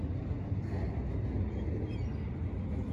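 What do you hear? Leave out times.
Double-stack intermodal well cars of a freight train rolling past at close range: a steady heavy rumble of steel wheels on the rails, with a faint high wheel squeal coming and going.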